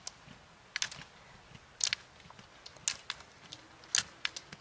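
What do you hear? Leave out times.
Roller-ski poles' metal tips clicking sharply on asphalt as skiers skate uphill.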